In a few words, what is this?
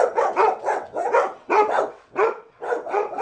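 dog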